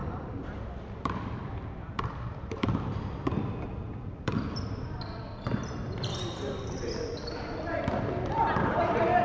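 Basketball dribbled on a hardwood gym floor, sharp bounces coming irregularly about once a second, in a large echoing sports hall. Players' shouts and voices mix in, with a few short high sneaker squeaks on the floor in the second half.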